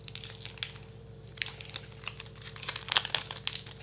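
Plastic trading-card pack wrapper crinkling as hands pull it open, a few scattered crackles at first, then thicker, busier crinkling through the second half.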